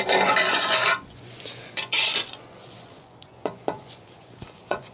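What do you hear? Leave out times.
Steel mason's trowel scraping and clinking against brick and wet mortar as mortar is packed into the joints around a reset brick: irregular short scrapes and taps with pauses between them.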